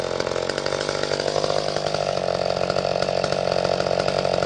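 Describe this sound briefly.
McCulloch Pro Mac 1010 two-stroke chainsaw engine running without cutting.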